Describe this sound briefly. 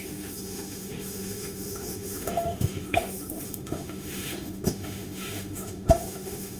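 Kitchenware being handled while drying dishes: a stainless steel mixing bowl and other dishes knock and clink now and then.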